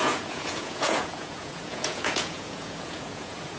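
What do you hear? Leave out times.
A cat shifting and settling down inside a cardboard box, giving a few short rustling scrapes against the cardboard.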